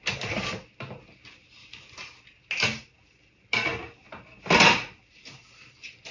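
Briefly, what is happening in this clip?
Big Shot hand-cranked die-cutting machine rolling a metal die and cutting plates through.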